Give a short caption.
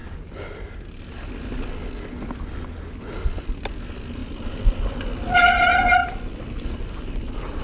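Niner Jet 9 RDO mountain bike rolling fast over a dirt singletrack.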